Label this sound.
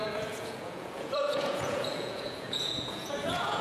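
buzzer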